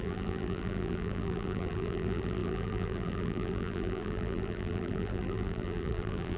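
Container crane hoist machinery running with a steady hum and several constant low tones as it lowers a load on its wire ropes.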